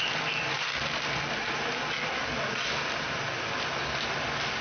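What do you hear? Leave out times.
Kuhol (snails) and greens boiling hard in coconut milk in a pot: irregular pops and crackles of bursting bubbles.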